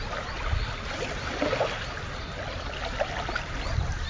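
Small waves lapping faintly at a lakeshore, with a low wind rumble. Near the end comes a run of short rising whistles, like the call of a whistling kite.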